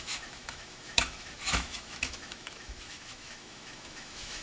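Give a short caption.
Hands handling and turning a homemade hard-drive clock device on a table: rubbing and scraping on its casing with a few sharp knocks, over a steady low hum.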